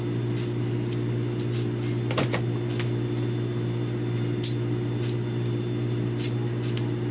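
Small clicks and taps from hands handling metal tools and tiny parts on a workbench, with a cluster of louder knocks about two seconds in, over a steady low hum.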